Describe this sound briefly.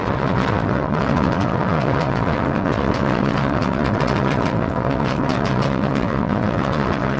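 Chain lift of a Bolliger & Mabillard dive coaster hauling the train up the lift hill: a steady mechanical rattle with fast, even clicking from the chain and anti-rollback.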